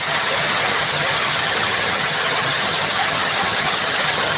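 A heavy hailstorm with a downpour: a dense, steady hiss of hail and heavy rain pelting down, with faint ticks of hailstones striking.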